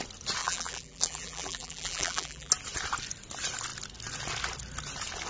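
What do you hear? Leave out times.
Raw chicken pieces squelching and slapping wetly as a hand kneads them in a stainless steel bowl with mustard oil and coriander-leaf and green-chilli paste: irregular sticky smacks throughout.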